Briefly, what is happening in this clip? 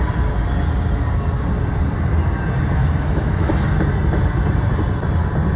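Autorack freight cars rolling past: a steady rumble of steel wheels running on the rails.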